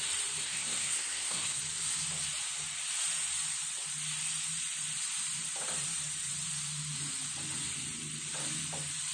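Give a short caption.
Whole spices and a dried red chilli crackling in hot oil in a nonstick pan, with scattered sharp pops.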